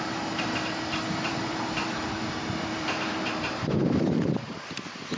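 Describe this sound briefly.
Loaded open hopper cars of a CSX rock train rolling past.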